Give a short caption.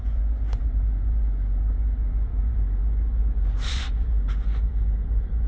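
Steady low rumble inside the cabin of a 2024 Nissan Murano with its engine running.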